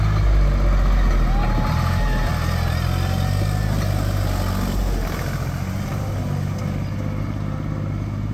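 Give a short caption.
Tractor diesel engine running under load, its pitch rising and falling as it revs through deep mud.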